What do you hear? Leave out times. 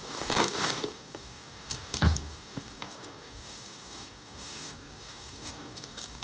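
Clear plastic zip bag crinkling and rustling as lace and fabric scraps are pulled out of it, with fabric and paper rustling on the table.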